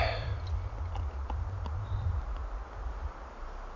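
Beer pouring from a glass bottle into a copper mug, with faint scattered ticks over a low steady rumble; the mug fills to the brim with foam.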